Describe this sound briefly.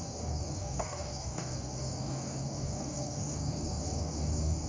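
Steady high-pitched insect chorus of crickets.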